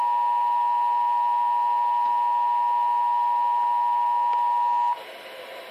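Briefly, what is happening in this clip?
Reecom R-1630 NOAA weather radio sounding a Required Monthly Test. First come the screechy two-tone data bursts of the EAS SAME header.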